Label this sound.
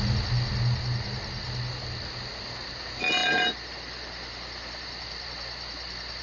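film score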